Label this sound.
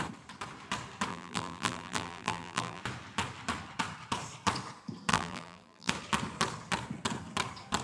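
basketball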